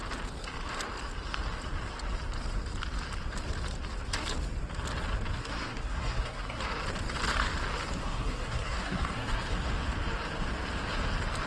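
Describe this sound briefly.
Mountain bike rolling fast down a trail, heard from a chest-mounted GoPro: steady wind rumble on the microphone and tyre noise, with scattered clicks and knocks from the bike over bumps.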